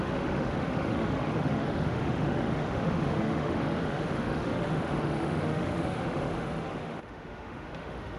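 Jet airliner engines running loud and steady, with a faint high whine through the middle. The sound drops off suddenly about seven seconds in.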